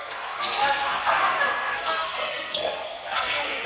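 Players' voices echoing around an indoor handball court, with a few short sharp knocks of a handball bouncing.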